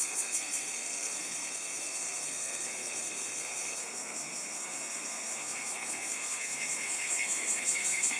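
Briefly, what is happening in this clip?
Loud chorus of cicadas.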